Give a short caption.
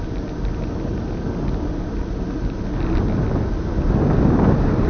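Steady wind and road noise from a camera moving along a paved road.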